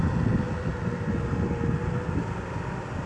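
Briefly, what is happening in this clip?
Kubota M6040 SU tractor's four-cylinder diesel engine running steadily under load, pulling a rotary tiller through paddy mud, growing gradually fainter as it moves away.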